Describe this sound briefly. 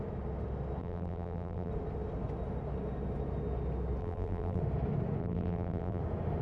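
Kenworth W900L semi truck's diesel engine running steadily at highway speed with road noise, the drone swelling and easing a little over the stretch.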